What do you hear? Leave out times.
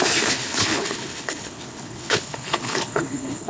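Oil palm harvesting chisel (dodos) chopping into the frond bases and bunch stalks on a palm trunk: a string of about seven sharp chops, irregularly spaced.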